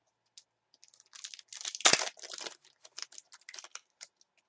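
Trading card pack wrapper being torn open and crinkled by hand: a run of quick rustles and crinkles starting about a second in, loudest just after two seconds, then thinning out.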